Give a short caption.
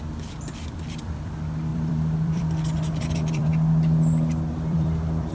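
A steady, low motor hum in the distance, swelling a little as it goes on, with several short bursts of fast, high clicking over it.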